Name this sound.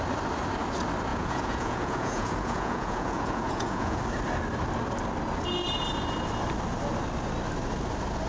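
background noise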